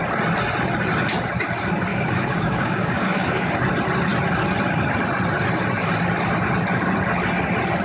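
A machine that turns crushed woven polypropylene bag scrap into plastic granules, running with a steady, loud mechanical drone.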